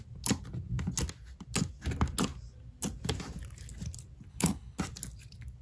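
Elmer's Gue glassy clear slime being poked and squished by hand, giving irregular clicks and crackles several times a second.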